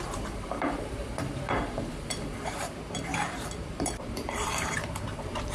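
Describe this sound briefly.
Metal fork whisking and scraping banana-pancake batter in a ceramic plate, with several sharp clinks of the fork against the plate.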